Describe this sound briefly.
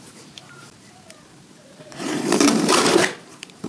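A cardboard shipping box being opened by hand.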